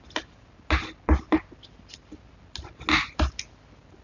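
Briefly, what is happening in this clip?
Red cardstock being creased with a bone folder and folded by hand: a scattered series of short paper rustles and taps.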